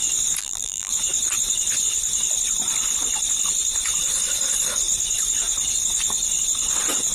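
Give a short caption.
Crickets trilling in a steady high-pitched chorus, with soft, irregular clicks and crunches of close-up chewing on fried silkworms.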